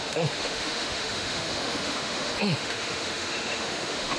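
Steady rush of flowing river water, with two short voice sounds breaking through, one about half a second in and one a little past the middle.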